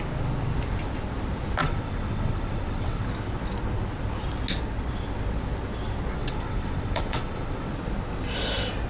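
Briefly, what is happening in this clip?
A handful of sharp, scattered clicks.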